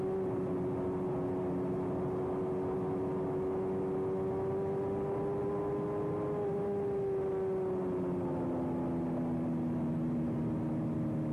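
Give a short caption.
Race motorcycle engine running hard at a fairly steady high pitch that drifts with throttle.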